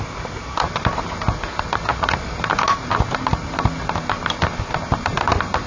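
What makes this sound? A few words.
toy train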